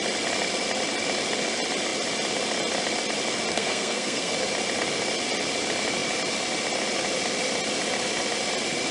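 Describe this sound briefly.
Small metal lathe running with a steady motor whine while its turning tool cuts a piston blank.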